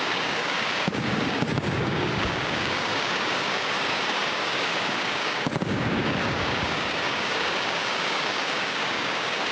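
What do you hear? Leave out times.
Aerial fireworks display.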